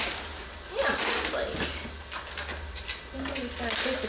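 Cardboard jack box being handled, with a loud scraping rustle about a second in and a sharp click near the end.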